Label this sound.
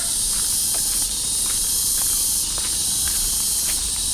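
footsteps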